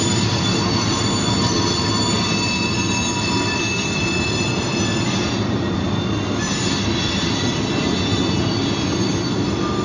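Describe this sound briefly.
Freight train's boxcars and covered hoppers rolling past, steel wheels on rail squealing in several steady high tones over the constant rolling noise.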